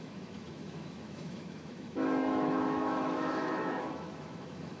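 Empty coal cars of a BNSF freight train rolling past with a steady rumble. About two seconds in, a loud horn sounds once for about two seconds and then fades.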